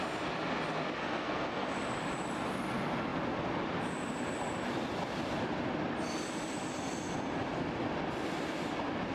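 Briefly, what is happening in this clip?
A passenger train of ČD coaches rolling through a station, its wheels rumbling and clattering on the rails.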